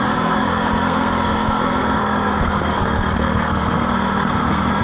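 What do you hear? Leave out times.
Briggs & Stratton LO206 single-cylinder four-stroke kart engine running steadily at racing speed, heard close up from on board the kart. Its pitch dips slightly a couple of times through the corners, and there are a few brief knocks.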